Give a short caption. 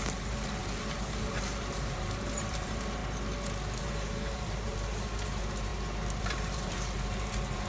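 Tractor engine running steadily under load while pulling an old disk harrow through dry, overgrown ground, with scattered cracks and clicks from the disks cutting dry stalks and the rusty gangs rattling.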